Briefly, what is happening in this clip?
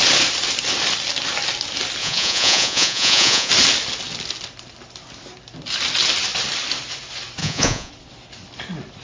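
Clear plastic wrapping crinkling and rustling as it is pulled off a soft fabric rifle case, with many sharp crackles.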